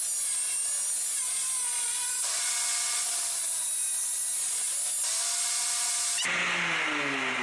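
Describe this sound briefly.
Angle grinder's cutoff wheel cutting through a metal quick-connect fitting: a loud, steady high-pitched hissing whine.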